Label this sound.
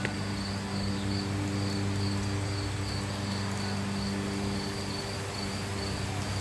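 insects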